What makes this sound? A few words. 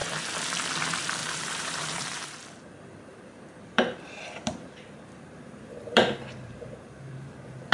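knife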